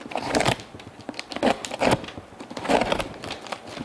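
A dull knife slicing through packing tape on a cardboard box in a series of short strokes, with the tape and cardboard crinkling.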